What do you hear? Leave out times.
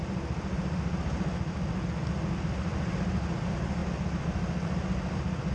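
Go-kart engines idling together on the starting grid: a steady, continuous low drone.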